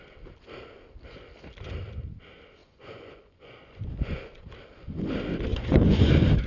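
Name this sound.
airsoft gun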